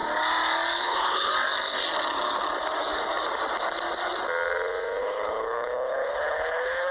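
Car engine running under acceleration, its pitch climbing, with a sudden change to a different engine recording about four and a half seconds in.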